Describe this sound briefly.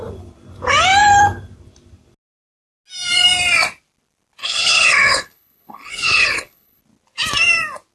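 Kittens meowing.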